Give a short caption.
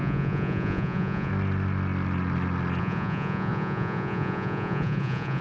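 Open-cockpit race car's engine heard from the onboard camera at racing speed. The revs repeatedly climb and drop as it shifts gears through the corners.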